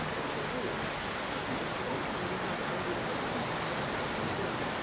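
Sea surf washing steadily over shore rocks, an even rush of water noise.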